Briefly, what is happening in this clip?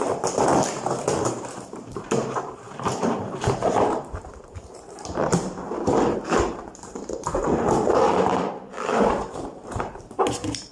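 Inflated latex balloons squeaking and rubbing under the hands in irregular bursts as a small balloon is pressed into a larger one.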